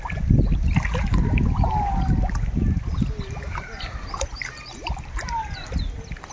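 Wind buffeting the microphone in an uneven low rumble, with short chirping bird calls over it.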